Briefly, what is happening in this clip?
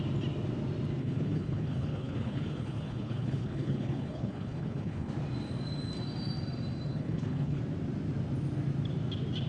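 Steady low outdoor rumble.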